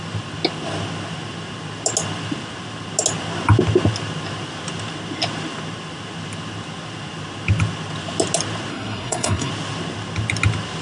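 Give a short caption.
Computer mouse buttons clicking irregularly, singly and in quick pairs, with a quick flurry of clicks late on, over a faint steady hum.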